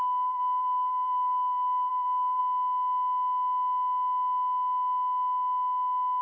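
Steady 1 kHz line-up tone at the head of a BBC videotape, a single pure beep-like tone with faint overtones, held at constant level as the reference for the recording before the programme starts. It cuts off abruptly just before the end.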